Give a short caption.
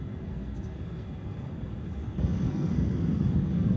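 Missile explosion hitting a building.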